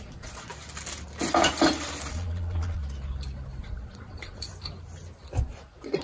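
Small metal parts, bolts and fittings, clinking and tapping as they are handled, with a louder metallic clank about one and a half seconds in and scattered lighter ticks after it.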